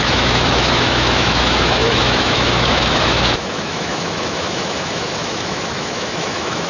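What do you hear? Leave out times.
Steady heavy rain pouring down.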